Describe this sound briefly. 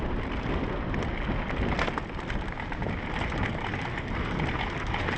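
Mountain bike rolling fast over a rough dirt trail, recorded by a handlebar-mounted camera.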